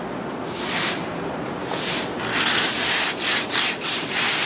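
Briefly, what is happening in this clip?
Hand trowel scraping and smoothing wet concrete in a step form.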